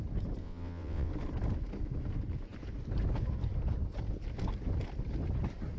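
Electric mountain bike riding down a rough forest trail. Wind buffets the camera microphone with a heavy rumble, and the bike rattles and clatters over roots and rocks in a dense run of irregular knocks.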